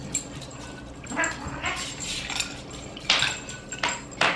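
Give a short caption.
Two people drinking cola from a plastic bottle and a glass with ice: sips and swallows, breathy noises, and a few small clicks and knocks.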